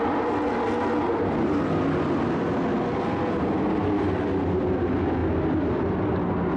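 Engines of several dirt-track race trucks running at speed around the oval, blending into a steady din.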